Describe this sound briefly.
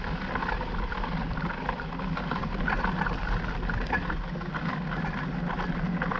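Mountain bike ridden fast on dirt singletrack: a steady rumble and rattle of tyres and bike over the trail, with a few sharp knocks along the way.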